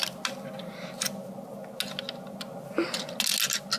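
Hard plastic LEGO pieces clicking and knocking under handling fingers: a few sharp clicks at the start, single clicks spaced out after, and a quick rattle of clicks about three and a half seconds in.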